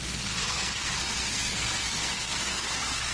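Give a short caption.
Rainwater pooled in a sagging shade tarp pouring off its edges in sheets and splashing onto grass.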